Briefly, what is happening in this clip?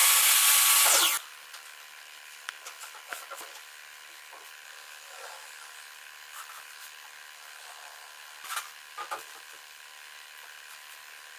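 Portable table saw running with its blade cutting through the melamine-topped particleboard base of a crosscut sled as the sled is pushed through.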